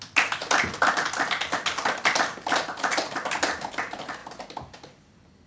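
A small group of people clapping their hands, starting just after the start and fading out after about four and a half seconds.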